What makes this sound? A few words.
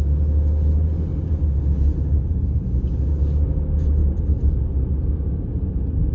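car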